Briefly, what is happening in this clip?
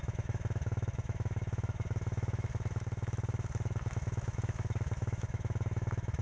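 Motorcycle engine running steadily with the rear wheel spinning on its stand, used as a corn sheller: cobs pressed against the tyre, kernels knocked off with a dense, fast clicking over the engine.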